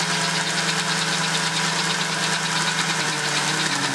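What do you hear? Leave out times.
Electric motor of an American Flyer steam locomotive running with its wheels spinning free on test blocks, powered from a repaired No. 2 transformer.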